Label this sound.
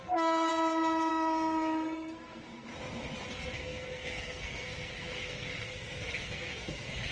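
train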